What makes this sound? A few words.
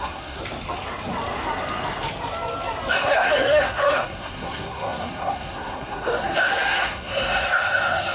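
rooster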